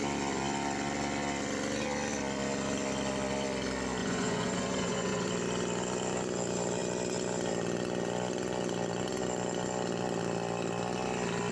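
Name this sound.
chainsaw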